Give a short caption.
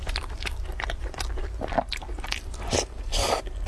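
Close-miked eating: bites and chewing of a crisp deep-fried pastry dipped in thick white cream, many short crunches and wet mouth sounds at an irregular pace over a steady low hum.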